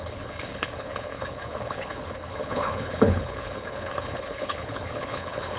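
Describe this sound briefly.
Cooking in a pot on the stove: a steady watery hiss, with a few short knocks of a spatula against the pot as parboiled rice is spooned in over the chicken.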